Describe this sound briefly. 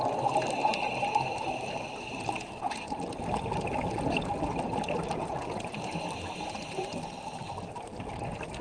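Scuba divers breathing underwater through their regulators: a steady bubbling wash of exhaled air.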